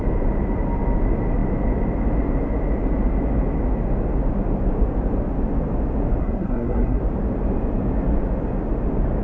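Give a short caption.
Train running along, a steady, dense low rumble with no breaks.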